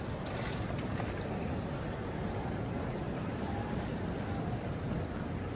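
Steady ambience of a large airport terminal hall: a low rumble and hiss with no clear voices, and a few faint clicks about half a second in.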